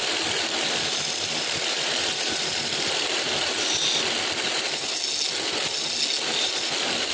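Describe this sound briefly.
Wood lathe running while a hand-held chisel cuts into a spinning wooden blank. The steady scraping hiss of the tool on the wood mixes with the noise of the running machine.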